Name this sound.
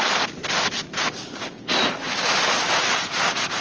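scraping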